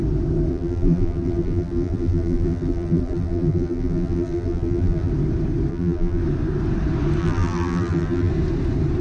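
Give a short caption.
Steady wind rumble on a bicycle-mounted action camera's microphone while riding on a road.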